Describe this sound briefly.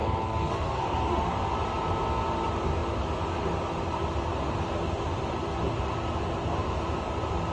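A moving train heard from inside the passenger car: a steady running rumble of the wheels on the rails, with faint steady tones above it.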